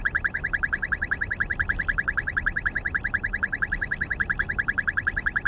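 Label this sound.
radar detector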